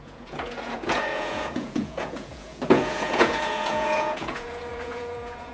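Canon Pixma all-in-one inkjet printer printing a page: its motors whine in steady tones, broken by sharp clicks and knocks as the paper feeds through and the print head moves. Near the end a single lower steady whine runs on as the page is fed out.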